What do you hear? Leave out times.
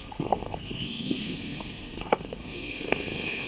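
Cat purring close to the microphone, swelling and fading with each breath, with the swishing rustle of a hand stroking its fur.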